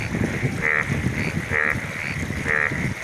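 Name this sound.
frog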